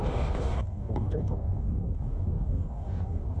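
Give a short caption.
Motorcycle being ridden: a steady engine rumble under way with heavy wind rush on the camera microphone.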